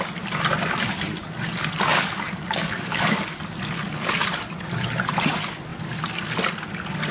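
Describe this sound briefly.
Danby DWM17WDB portable top-load washer agitating a full load.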